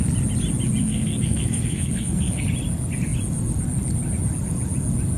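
A fast run of short, high chirping calls from an animal, lasting about three seconds, over a steady low rumble.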